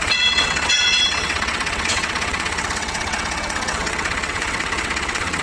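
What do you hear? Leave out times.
Tractor's diesel engine idling steadily with an even low chugging.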